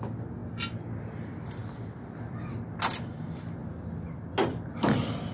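A cordless power tool's low hum stops right at the start. It is followed by a few sharp metallic clicks and knocks of tools or loosened parts being handled and set down. The two loudest knocks come close together near the end, the second ringing briefly.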